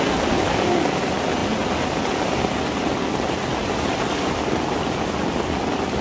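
Heavy rain pouring steadily onto a tiled rooftop terrace, an even rush of water with no let-up.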